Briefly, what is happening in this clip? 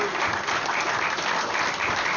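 An audience applauding: a dense, steady round of clapping from a roomful of people.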